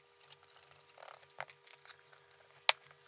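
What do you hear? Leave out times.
Small steel rods, nuts and screws clicking and clinking against a wooden workbench and a copper tube as they are picked up and a rod leg is fitted into the tube end.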